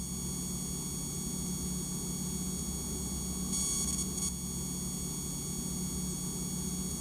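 Steady engine drone of a small propeller aircraft heard from inside the cabin, with a thin high whine over it, swelling briefly about three and a half seconds in.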